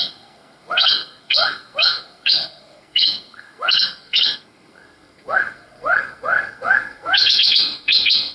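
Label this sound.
bulbul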